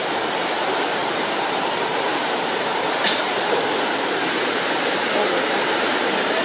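Rushing water of a rocky creek's whitewater rapids: a steady, even rush of water over rocks, with one brief click about three seconds in.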